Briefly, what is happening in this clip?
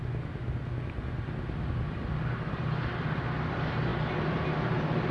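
Amtrak diesel-hauled passenger train approaching.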